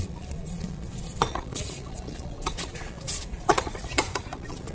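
Ball rally in a frontón game: several sharp smacks a second or so apart as the ball is struck and hits the wall and concrete floor, the loudest two close together near the end.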